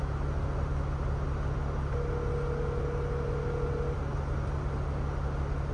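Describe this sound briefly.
Double-decker bus engine idling while stationary, a steady low hum heard from the upper deck.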